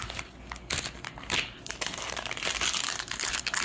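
Plastic wrapper of a Topps baseball card pack crinkling as it is handled: a few scattered crackles at first, then dense, steady crinkling through the second half.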